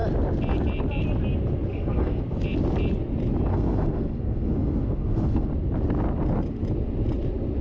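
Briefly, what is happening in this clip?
Wind buffeting the microphone of a camera riding at speed: a dense, rough rumble throughout, with snatches of voices breaking through now and then.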